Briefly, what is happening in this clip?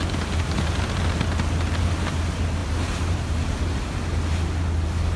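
Nuclear icebreaker's hull pushing through sea ice, a steady churning noise with a strong low hum underneath.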